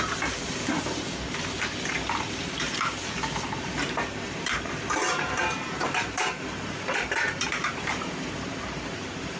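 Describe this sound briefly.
A metal ladle stirring chunks of stew vegetables in a metal pot, scraping and clinking against the pot's sides, over a steady hiss.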